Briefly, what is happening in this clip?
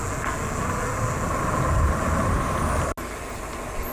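Wind rumbling on the microphone and tyre noise of a loaded touring bicycle rolling along a paved lane.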